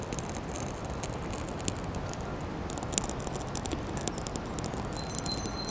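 A thin strip of birch bark burning in a small open flame, giving faint, scattered crackles and pops that come thickest in the second half.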